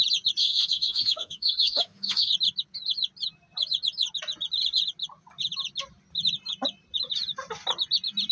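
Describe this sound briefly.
Chicks peeping: continuous quick runs of short, high-pitched cheeps, with a few scattered knocks among them.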